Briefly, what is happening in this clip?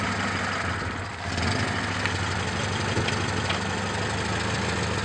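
Car engine idling steadily while a tyre rolls slowly over objects on concrete.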